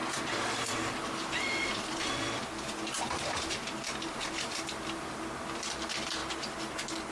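Scattered clicks and rustles of banknotes being handled at a ticket machine's note slot, loudest about three seconds in. Pigeons coo faintly behind them, with a short chirp about one and a half seconds in.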